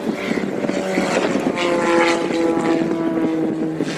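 Propeller aircraft engine droning in flight, a steady pitched hum over rough wind-like noise, its tone stepping lower about two seconds in.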